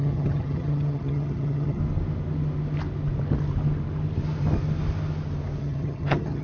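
Three outboard motors driving a rigid inflatable boat at speed: a steady engine drone over the rush of water and wind on the microphone. Two sharp knocks cut through, about three seconds in and again near the end.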